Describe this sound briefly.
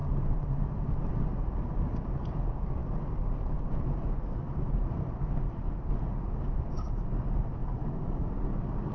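Steady, loud rumble of a car's engine and tyre and wind noise heard from inside the cabin while driving on an open road.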